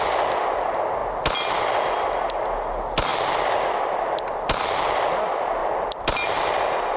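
A string of 9mm shots from a Glock 43X pistol, roughly one a second, with steel plate targets clanging and ringing on the hits. A steady hiss runs underneath.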